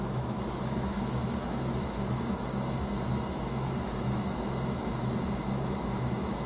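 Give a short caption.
Steady low hum with an even hiss, unchanging throughout.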